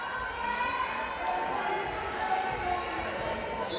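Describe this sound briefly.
Volleyball rally in an echoing gymnasium: many spectators' and players' voices with the knocks of the ball being hit.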